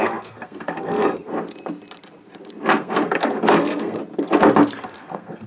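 Rusty iron chain links clinking and rattling against each other as they are handled and passed through the fingers, in irregular clusters of short metallic clinks.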